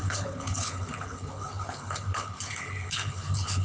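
Metal spoon stirring a thick, oily ground-leaf paste in a small stainless steel bowl, scraping and clinking against the bowl's sides at uneven intervals, with a couple of sharper clinks past the halfway point.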